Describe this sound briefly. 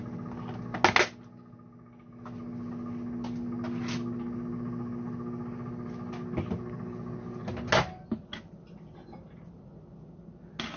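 Microwave oven running with a steady hum.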